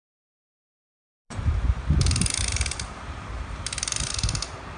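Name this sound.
toy game dial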